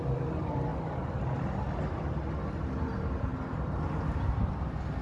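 Outdoor amusement-park ambience: a steady low rumble with faint distant voices.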